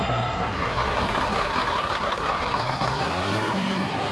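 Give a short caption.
Caterpillar C7 inline-six turbo diesel in a 2005 Sterling L8500 semi truck, running at a steady idle just after starting.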